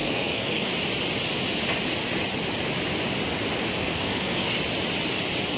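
Steady rushing of a shallow, rocky river: white-water rapids running over stones.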